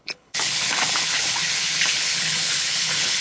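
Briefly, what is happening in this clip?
Granola poured into a bowl of yogurt.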